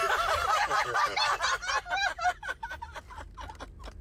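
High-pitched cackling laughter that trails off after a couple of seconds into a run of short clicks.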